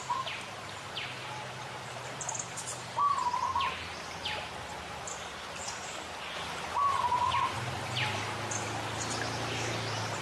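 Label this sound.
zebra dove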